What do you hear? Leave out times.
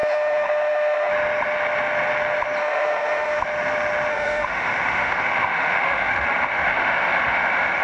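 Tecsun PL-660 shortwave radio tuned to 10 MHz, playing the WWV time-signal station.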